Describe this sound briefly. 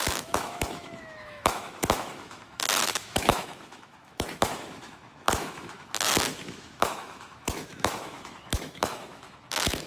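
Fireworks going off in quick succession.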